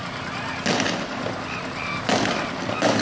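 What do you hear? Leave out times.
Four shotgun blasts fired at protesters by police, at uneven intervals, over street noise and voices. Live rounds from a hunting shotgun.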